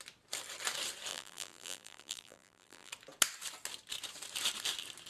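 Aluminium foil crinkling as it is handled and cut with a craft paper punch, a way of keeping the punch's blade sharp. A sharp click about three seconds in.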